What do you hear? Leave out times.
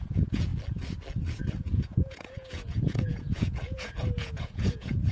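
Farrier's hoof rasp filing the underside of a horse's hoof during a trim, in a quick run of rough back-and-forth strokes.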